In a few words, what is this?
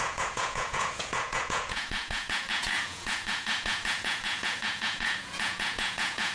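mallet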